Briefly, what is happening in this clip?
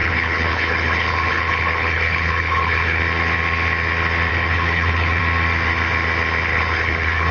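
Paramotor engine and propeller running steadily in flight, a constant drone with a strong low hum.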